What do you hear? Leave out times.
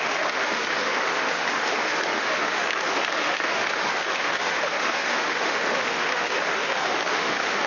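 Audience applauding steadily for a long time.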